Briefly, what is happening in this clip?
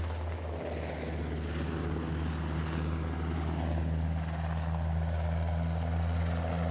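JASDF UH-60J Black Hawk helicopter flying low overhead and away.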